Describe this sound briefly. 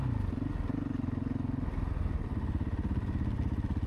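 Honda CRF450L's single-cylinder four-stroke engine running while the dirt bike is ridden, its note rising and falling with the throttle.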